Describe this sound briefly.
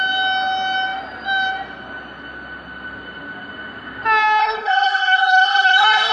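Vande Bharat Express electric train set sounding its horn as it approaches at speed.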